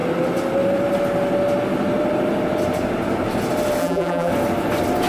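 Proterra ZX5 battery-electric bus heard from inside the cabin, its electric drive motor whining and rising in pitch as the bus speeds up, then holding nearly steady, over road rumble.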